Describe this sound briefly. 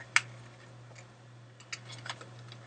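Hard plastic toy phaser being handled, its battery compartment cover worked: a few sharp clicks and taps.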